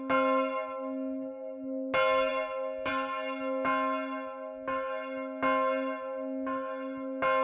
Rue aux Cordiers, Longny les Villages, France - Longny au Perche- Chapelle Notre Dame de Pitié
Longny au Perche
Chapelle Notre Dame de Pitié
Volée
France métropolitaine, France